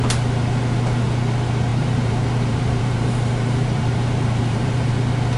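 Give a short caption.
A steady low hum over even background hiss, unchanging throughout.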